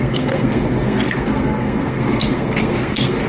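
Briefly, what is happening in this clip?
Close-up eating sounds of fufu and chicken stew eaten by hand: chewing with frequent small wet clicks and smacks over a steady low hum.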